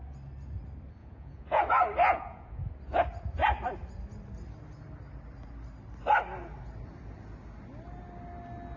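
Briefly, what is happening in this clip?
Dogs barking in short, sharp bursts.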